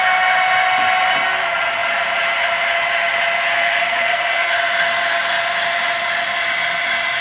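Model diesel locomotive running past, its motor and gears whining steadily over the hiss of wheels on the rails. Some of the whine's tones drop away about one and a half seconds in.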